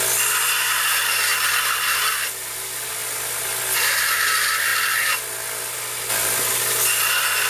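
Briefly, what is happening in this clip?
Belt grinder running with a steady motor hum.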